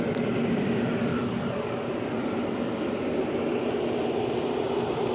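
Steady low rumble of distant engine noise, such as passing traffic.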